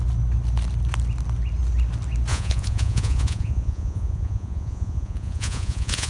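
Dry fallen leaves crackling underfoot, in two bursts of steps: one about two and a half seconds in and another from about five and a half seconds in.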